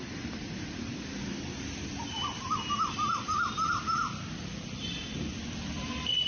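A bird calling: a run of about eight short rising notes, each a little higher than the last, over a steady low background rumble.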